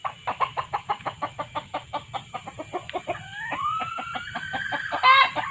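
Red junglefowl clucking rapidly, about five clucks a second. Partway through, a drawn-out call rises in pitch and holds, and near the end comes a short, loud call.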